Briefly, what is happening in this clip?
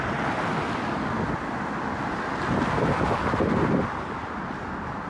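Silverliner V electric multiple-unit commuter train running across a stone railway bridge: a steady rushing rumble that grows a little louder.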